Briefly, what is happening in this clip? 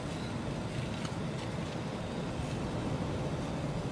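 Steady rumbling outdoor noise of wind and surf on a beach, with a few faint scrapes of a knife against a frying pan as a fish fillet is turned.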